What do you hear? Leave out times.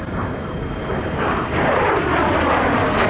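MiG-17 jet fighter's Klimov VK-1 turbojet engine running loud as the jet passes overhead.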